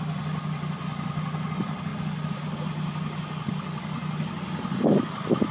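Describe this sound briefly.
Steady low hum of an idling engine, even throughout.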